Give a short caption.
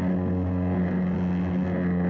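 Pressure washer running with a steady hum and hiss while its turbo nozzle sprays water onto terracotta roof tiles.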